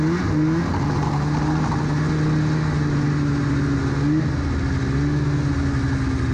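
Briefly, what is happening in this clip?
Snowmobile engine running steadily at trail-cruising speed.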